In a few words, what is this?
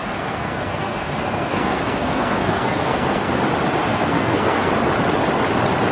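creek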